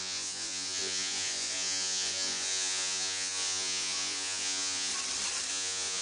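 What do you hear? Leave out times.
Wet green chilli paste sizzling loudly in hot mustard oil with fried garlic in a karai.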